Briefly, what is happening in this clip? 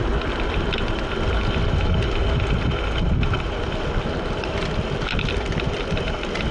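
Riding noise from a bike-mounted camera: wind rumbling on the microphone.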